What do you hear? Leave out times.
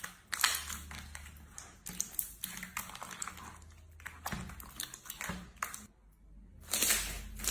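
Hands pressing and stretching clear slime packed with pearl beads, a sticky crackling and popping.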